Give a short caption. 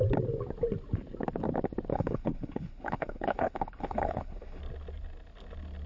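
Underwater noise through an underwater camera's housing.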